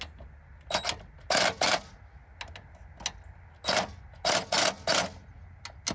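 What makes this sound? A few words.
cordless driver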